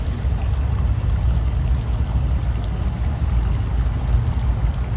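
Low, steady rumble of wind buffeting the microphone, with a few faint clicks just after the start.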